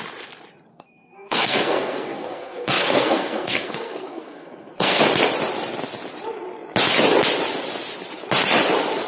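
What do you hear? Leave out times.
A 30-shot fancy aerial fireworks cake firing.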